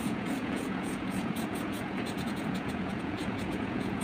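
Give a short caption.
Colouring strokes scratching and rubbing across paper, over a steady low background hum.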